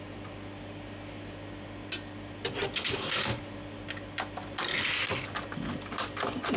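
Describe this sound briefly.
Small screwdriver clicking and ticking as Torx screws are backed out of the plastic case of a Commodore Amiga 500 Plus, with irregular clusters of light clacks from the screws and the case being handled, over a steady low hum.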